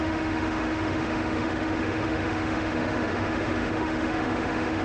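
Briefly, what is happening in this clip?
Claas Lexion 770 combine harvester with a Geringhoff nine-row corn header running under load while harvesting corn: a loud, even machine drone layered with several steady hums and whines that hold their pitch throughout.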